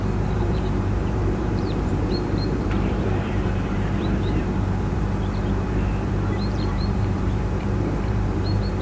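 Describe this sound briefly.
Steady low machine hum.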